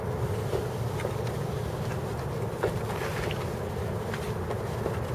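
Steady low hum of distant night-time city and freeway traffic, raised by the camera's automatic gain, with a few faint clicks and one sharper click about three seconds in.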